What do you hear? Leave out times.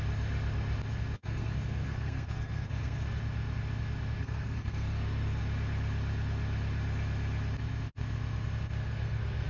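An engine running steadily with a low, even drone.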